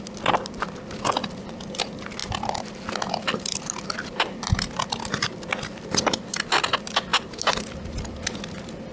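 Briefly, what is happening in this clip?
Scattered small clicks, taps and light knocks of a screwdriver and hands working inside a laptop, unscrewing and lifting out plastic and metal parts.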